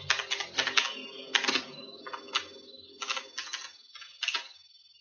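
Computer keyboard keys clicking as code is typed, in short irregular runs of keystrokes with brief pauses between them.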